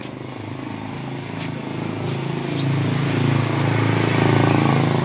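Small motorcycle engine running steadily and getting louder over several seconds as it approaches, loudest near the end.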